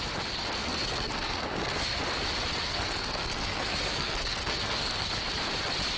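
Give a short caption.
Loud, steady wind rush on the microphone of a camera mounted on a moving kite buggy, mixed with the rumble of its wheels rolling over the beach, with a constant high hiss on top.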